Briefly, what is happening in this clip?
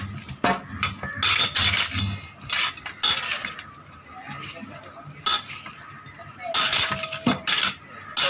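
Bangles jingling and clinking against each other and against a steel plate as a hand kneads crumbly paneer on it, in irregular bursts of clinks and taps.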